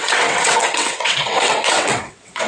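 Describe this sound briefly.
Clear plastic packaging crackling and rustling against cardboard as a power bank's plastic tray is pulled out of its box.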